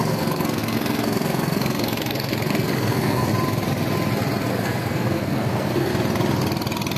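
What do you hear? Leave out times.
Small petrol engines of rental go-karts running steadily as karts pull out of the pit lane and drive past.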